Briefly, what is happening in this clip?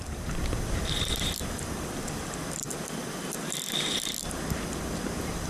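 Spinning reel ratcheting in several short bursts while a hooked largemouth bass is fought on the line.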